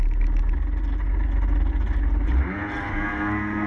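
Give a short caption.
Racing snowmobile engine running hard over water: a heavy low rumble.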